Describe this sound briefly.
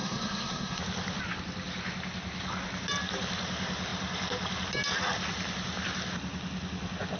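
Battered banana flower pakoda deep-frying in hot oil in a large aluminium kadai, a steady sizzle.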